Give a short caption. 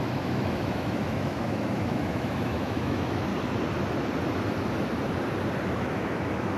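Steady rushing of a fast mountain river tumbling over rocks, an even white-water roar with no breaks.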